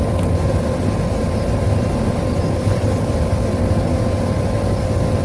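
A steady low machine hum with a faint constant whine above it, unchanging throughout.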